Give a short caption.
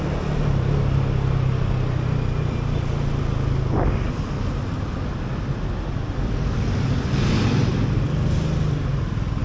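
Motor scooter engine running in city traffic.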